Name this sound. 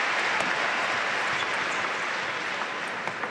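crowd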